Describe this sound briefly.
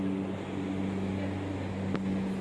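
Steady low hum with a strong fixed pitch and a fainter overtone.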